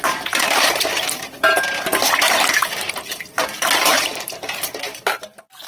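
Raw eggs being washed by hand in water in a stainless steel bowl: water sloshing and splashing, with many sharp clinks as the eggs knock against the metal bowl and each other. The sound drops out briefly near the end.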